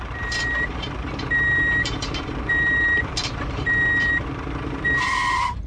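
Vehicle reversing alarm: five steady single-pitch beeps, each about half a second long and a little over a second apart, over a low engine rumble. A short hiss comes with the last beep.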